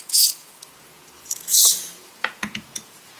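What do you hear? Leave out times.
Small steel parts of a Colt Model 1908 Vest Pocket pistol frame clicking and tapping as they are handled and fitted, with several sharp clicks and quieter ticks in between.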